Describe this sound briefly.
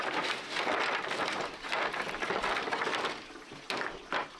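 Chickens clucking.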